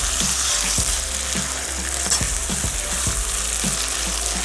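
Goat meat sizzling in hot oil with onion, ginger and garlic in a wok on a high flame, stirred with a slotted spoon that knocks against the pan now and then. The meat is being seared so that its rawness and its own water cook off.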